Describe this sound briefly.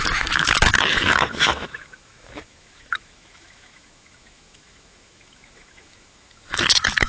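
Camera scraping and knocking against a plastic bucket as it is moved, in two rough bursts.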